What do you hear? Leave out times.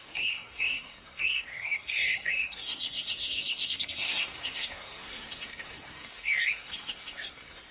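Birds chirping and whistling in short repeated calls over a faint steady hiss.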